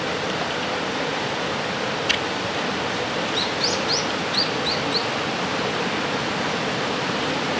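Steady rush of falling water, with a small bird calling over it: one sharp high call about two seconds in, then a quick run of about six short chirps a second or so later.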